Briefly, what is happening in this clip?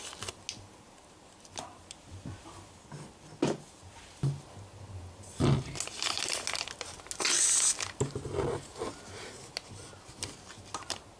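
Close-up handling sounds of tiny plastic toy kitchenware and soft clay slime dough.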